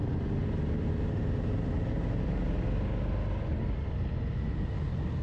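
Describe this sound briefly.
Motorcycle engine running steadily while riding at road speed, with wind rushing over the bike-mounted camera's microphone.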